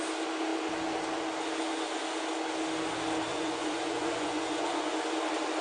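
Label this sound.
exhaust fan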